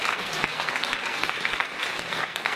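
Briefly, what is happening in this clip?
Audience applause: many hands clapping steadily.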